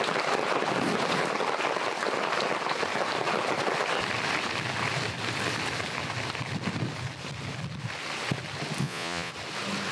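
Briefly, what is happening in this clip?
Heavy rain falling steadily on a camping tarp and the forest, many separate drops striking close by.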